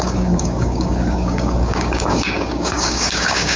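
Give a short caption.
Biting, crunching and chewing of crispy fried chicken.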